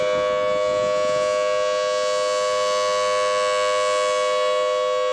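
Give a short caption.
Federal Signal Thunderbolt 1000T civil defense siren sounding a steady two-tone wail as its rotating horn sweeps past.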